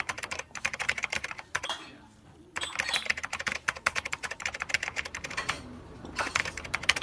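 French press plunger being pushed down, giving several bursts of rapid clicking and scraping.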